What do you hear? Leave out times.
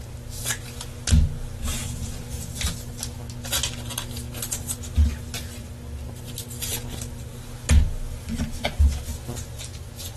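Trading cards and rigid plastic top loaders being handled on a desk: soft rustling with scattered sharp clicks.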